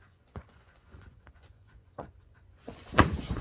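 Paper poster being handled: a few faint taps, then paper rustling and crinkling from about two and a half seconds in.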